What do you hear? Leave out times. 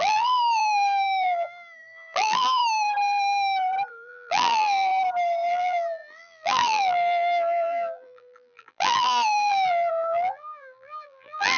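Small dog howling.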